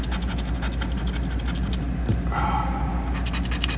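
A plastic scratcher tool scraping the scratch-off coating from a paper lottery ticket in rapid, short, repeated strokes.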